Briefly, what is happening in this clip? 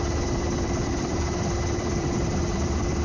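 Loud, steady in-flight cabin noise of an MH-60R Seahawk helicopter heard from inside the cabin by the open door: rotor and twin-turboshaft drive noise with a steady high whine.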